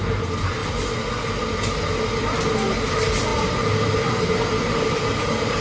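Steady rushing hum with a droning tone from a gas stove heating an empty wok, with a few faint ticks scattered through it.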